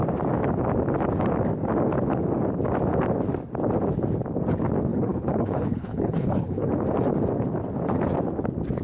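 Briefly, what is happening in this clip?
Wind buffeting an exposed camera microphone: a steady rushing noise that swells and eases, with many small knocks and crunches through it.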